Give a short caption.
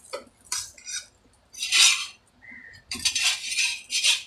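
Ceramic plates and a metal knife clinking and scraping in a string of short, irregular strokes.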